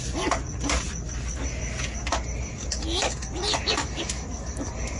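Skunks eating dry kibble from a bowl: irregular sharp crunches and smacks, about half a dozen spread unevenly. Crickets chirp steadily and faintly throughout.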